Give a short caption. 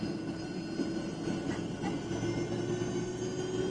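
Cabin sound of a Fokker 70's two rear-mounted Rolls-Royce Tay turbofans: a steady whine over a low hum at low power.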